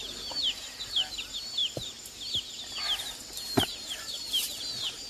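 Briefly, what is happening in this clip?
Chickens peeping steadily in short, high, falling chirps, with a few sharp knocks of a hoe striking the soil.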